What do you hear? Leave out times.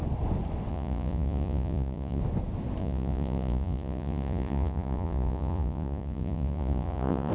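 Heavy wind noise buffeting a moving action camera's microphone at speed on a downhill ski run.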